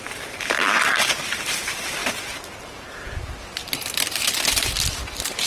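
Dry maize leaves and husks rustling and crackling as a cob is snapped off the stalk, with one sharp crack about a second in. Lighter crackling rustles of the leaves follow near the end.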